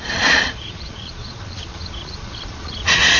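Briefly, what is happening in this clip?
A young man crying.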